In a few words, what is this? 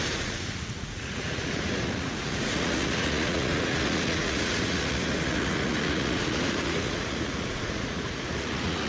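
ocean waves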